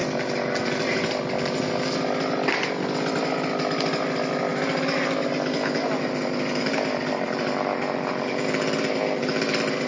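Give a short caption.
Chainsaw engine running steadily at an even pitch.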